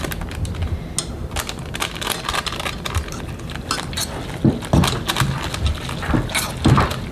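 A utensil clicking and scraping against a metal pot as cooked noodles are stirred, in quick, irregular clicks.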